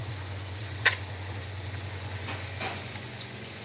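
Prawns sizzling in olive oil in a frying pan, over a steady low hum, with one sharp knock about a second in.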